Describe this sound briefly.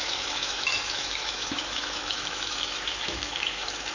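Marinated mackerel sizzling steadily in hot coconut oil in a frying pan, with a few light clicks of a metal spatula against the pan as the fish is moved.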